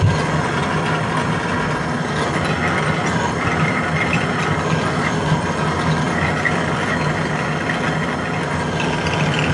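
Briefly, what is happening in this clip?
Jeweller's soldering torch burning steadily with a continuous rush and faint steady tones as it heats a silver piece for pick soldering.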